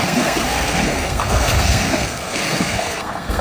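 Small lake waves lapping at a gravel shore, a steady wash of water.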